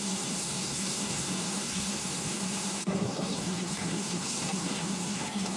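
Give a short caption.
Steady, loud sizzling of a hot, still-wet wok as ground spice paste for fried rice is fried in it.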